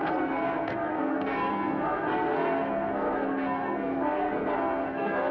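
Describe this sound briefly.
Church bells ringing, several bells struck over and over so their tones overlap in a continuous peal.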